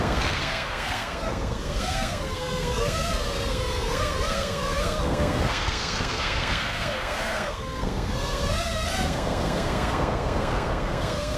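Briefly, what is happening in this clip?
FPV racing quadcopter's brushless motors (T-Motor F40 2400KV) driving 5-inch three-blade props, whining in a pitch that rises and falls with the throttle. The whine sits over a heavy low rumble.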